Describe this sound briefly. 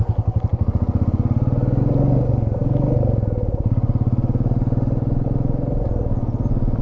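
Motorcycle engine idling with an even pulse.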